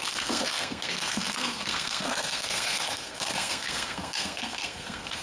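Newspaper rustling and crinkling in short bursts as a baby grabs, lifts and crumples the sheets, with the clicking of a dog's claws on the hardwood floor.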